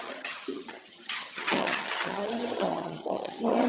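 Indistinct talk of several people in a room, unclear and overlapping, with a brief lull about a second in.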